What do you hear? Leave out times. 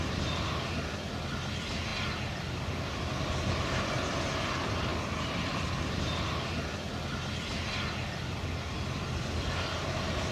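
Narrow-gauge railway train in motion: a steady running rumble of wheels on the track that keeps an even level throughout.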